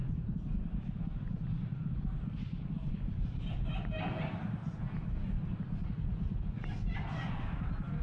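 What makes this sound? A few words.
rocket engine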